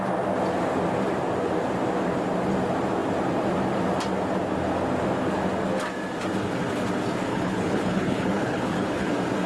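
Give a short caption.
Air Tractor 802's single turboprop engine and propeller running steadily as the plane taxis, a constant tone with a fixed pitch.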